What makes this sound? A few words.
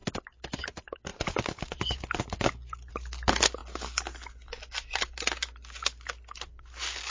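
plastic packaging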